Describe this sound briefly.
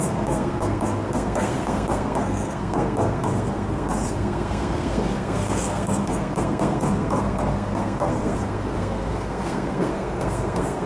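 Handwriting on a surface: short scratchy strokes coming in bursts, over a steady low hum.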